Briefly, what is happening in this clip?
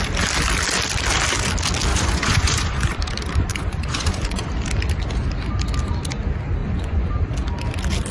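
Wind rumbling on the microphone.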